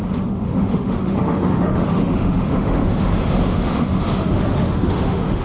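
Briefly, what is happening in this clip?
Tram running along the track: a steady low rumble of wheels on rails, with a few light clicks.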